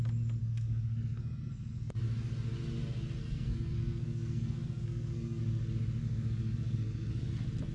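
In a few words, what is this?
motor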